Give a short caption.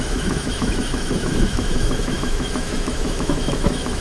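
Stuart model steam engines running on live steam: a steady hiss of steam with rapid, even exhaust beats.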